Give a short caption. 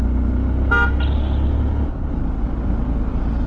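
Motorcycle on the move: steady low engine and wind rumble.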